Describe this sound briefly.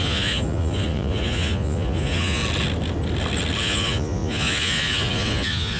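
Losi Micro Trail Trekker 1/24-scale electric RC crawler's motor and geared drivetrain whining in throttle bursts as the truck crawls through loose dirt.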